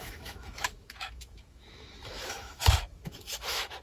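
Hands handling a plastic LEGO boat model: soft rubbing and small clicks of the bricks, with one sharp knock about three seconds in as the boat is set down on the tabletop.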